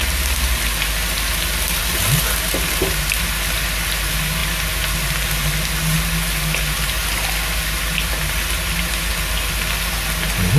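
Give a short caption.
Shredded cabbage and duck meat frying in a large pan over a gas flame: a steady sizzle with scattered small crackles.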